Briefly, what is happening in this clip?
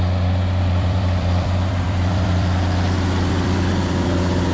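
John Deere 6175M tractor's six-cylinder diesel engine running steadily under load while pulling a reversible plough through the soil.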